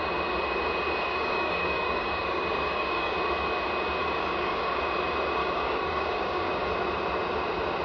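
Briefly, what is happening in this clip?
Jet airliner engines running at taxi idle.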